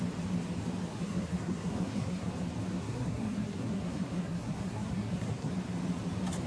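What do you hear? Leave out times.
Steady low mechanical hum of car wash machinery, even and unbroken throughout.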